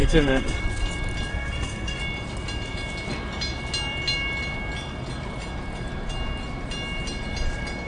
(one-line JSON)
{"title": "West Medford, Medford, MA, USA - outbound Lowell commuter rail arrives", "date": "2012-05-17 15:11:00", "description": "The 4:11pm outbound Lowell commuter rail arriving.\nSorry for the slight burst of wind right as the train arrives. I used the H4next to record this and the windscreen that came with it wasn't very good.", "latitude": "42.42", "longitude": "-71.13", "altitude": "12", "timezone": "America/New_York"}